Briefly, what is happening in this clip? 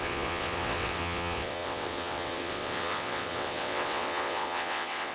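Helicopter rotors and engines running close by: a steady loud rush over a low drone.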